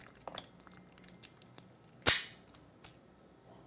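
A sharp snap about two seconds in as the phone's glued-in lithium-ion battery is pulled free of its adhesive, amid small clicks and crackles of handling.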